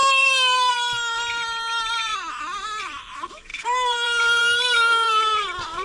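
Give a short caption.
Infant crying.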